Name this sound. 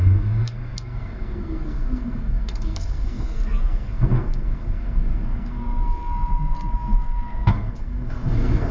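train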